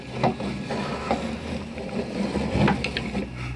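Wooden mechanism of a hand-turned driftwood automaton working, giving a few faint, irregular clicks and knocks over a low hum.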